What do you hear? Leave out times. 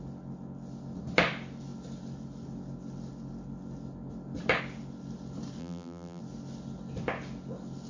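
A steady low hum with a few sharp knocks, about six in all.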